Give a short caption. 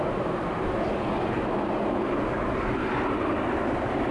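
de Havilland Canada DHC-4 Caribou's two Pratt & Whitney R-2000 radial piston engines droning as it climbs away with wheels down.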